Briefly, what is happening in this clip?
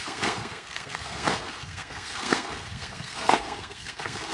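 Muddy water being bailed out of a shallow ditch with a plastic bucket.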